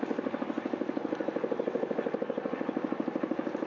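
Helicopter rotor beating overhead: a loud, fast, even pulsing.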